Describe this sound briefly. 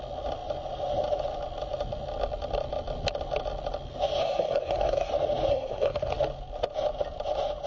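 Motorized off-road skate drive unit running under way over a dirt trail, close to the microphone.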